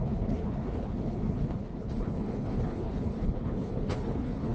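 Steady, dense low rumble of an Airbus A350-900 cabin in flight, from the engines and the airflow over the fuselage. A faint click comes about four seconds in.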